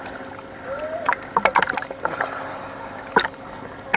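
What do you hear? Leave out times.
Underwater sound on a diver's camera: irregular clicks and knocks.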